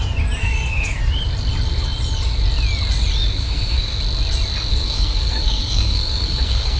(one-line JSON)
{"title": "Moorlinse, Berlin-Buch, Deutschland - birds, trains and airplanes", "date": "2019-05-09 20:55:00", "description": "an amazing variety of birds at Moorlinse, a few Cranes (german: Kraniche) can be heard in the beginning. Starlings chatting and shitting above me... after a few minutes, a freight train is passing by, causing a heavy impact on the soundscape. Low frequency energy becomes physically perceptible\n(Sony PCM D50, DPA4060)", "latitude": "52.63", "longitude": "13.49", "altitude": "55", "timezone": "Europe/Berlin"}